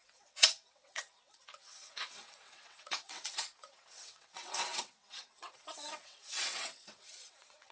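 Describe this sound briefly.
Irregular clicks, knocks and scrapes of plastic and metal parts being handled on a Eumig R2000 film projector.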